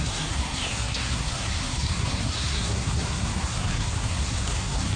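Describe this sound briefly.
Small woodland songbirds chirping and trilling on and off, over a steady low rumble.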